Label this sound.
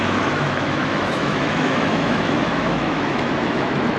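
traffic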